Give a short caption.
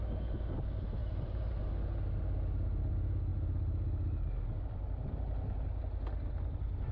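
Honda NC700X motorcycle's parallel-twin engine running steadily while riding, under a haze of wind noise.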